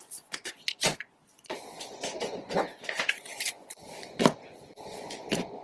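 Tarot cards being handled on a tabletop: light taps, slides and card-on-card scrapes as decks are picked up, moved and set down. One louder tap comes about four and a half seconds in.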